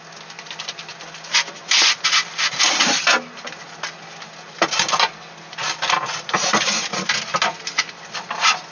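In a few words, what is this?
workshop handling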